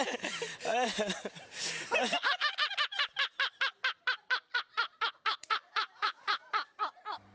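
Two men laughing hard, first in swooping whoops, then settling into a rapid ha-ha-ha of about four to five bursts a second. Near the end the laughter cuts off abruptly and a low steady hum remains.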